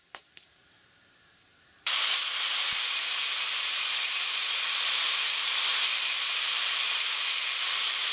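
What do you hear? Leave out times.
About seven quick hammer blows on the hot steel of a punch being forged from car coil spring.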